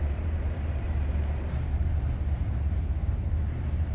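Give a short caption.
Outdoor city street ambience.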